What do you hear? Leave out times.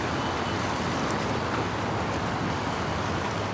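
Steady rushing noise at an even level throughout, with no pauses or surges.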